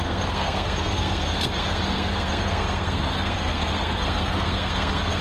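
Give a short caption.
Heavy diesel engines idling steadily: a constant low rumble and hum with no change in speed.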